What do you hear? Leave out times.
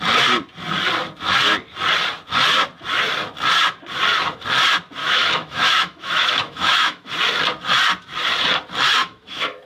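Dull hand saw cutting across a wooden 2x4.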